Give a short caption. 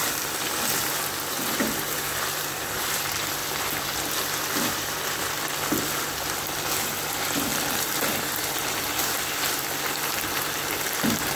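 Minced pork and vegetables sizzling steadily in a frying pan, with a few soft knocks and scrapes of a wooden spatula stirring them.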